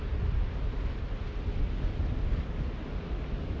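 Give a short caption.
Wind buffeting the microphone of a camera hanging from a kite line: a low, rumbling rush that swells and eases with the gusts.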